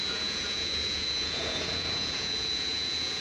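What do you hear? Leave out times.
A 1300 mm hot foil slitter-rewinder running at speed, with foil strips feeding over its rollers. It makes a steady, continuous machine noise with a constant high-pitched whine over it.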